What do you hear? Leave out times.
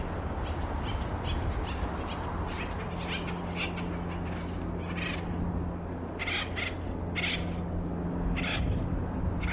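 Acorn woodpeckers calling.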